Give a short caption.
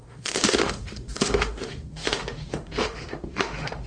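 A person chewing and biting food close to the microphone: continuous crunching and wet chewing clicks.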